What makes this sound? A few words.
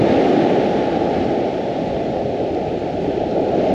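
ocean surf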